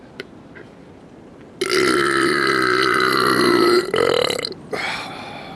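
A man's long, loud belch about one and a half seconds in, brought up by a can of malt liquor. It lasts about two seconds and then trails off in two shorter, lower pushes.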